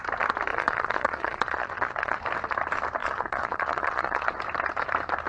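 A small crowd applauding, a steady patter of many hands clapping together.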